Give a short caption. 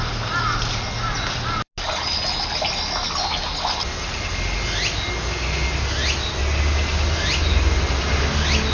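Birds chirping.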